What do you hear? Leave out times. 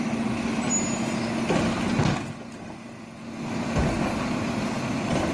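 Mack LEU garbage truck's diesel engine running at a raised idle while the hydraulic arm of its McNeilus Pacific Curotto Can lifts and tips a cart into the can.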